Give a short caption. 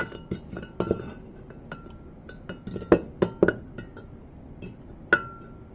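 Metal parts of a Bausch & Lomb StereoZoom 7 microscope clinking and knocking as the lens assembly is fitted back into its housing: a string of sharp clicks, several with a short metallic ring.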